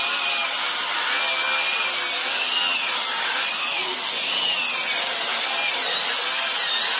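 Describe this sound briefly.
Electric angle grinder with a sanding disc running without a break, sanding the face of a wooden board. Its high motor whine wavers up and down in pitch as it is worked across the wood, over the steady hiss of the disc on the grain.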